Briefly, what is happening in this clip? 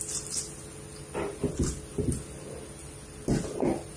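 Slime being squished and poked by hand, making irregular sticky clicks and pops.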